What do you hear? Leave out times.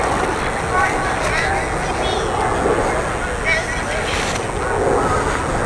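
Crowd chatter: many people talking over one another as a large crowd walks along a street, with no single clear voice standing out.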